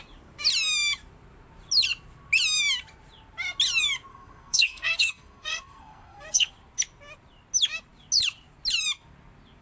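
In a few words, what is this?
otter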